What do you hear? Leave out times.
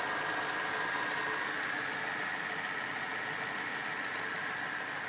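Car engine running with the air conditioning switched on, giving a steady high-pitched squeal over the engine noise.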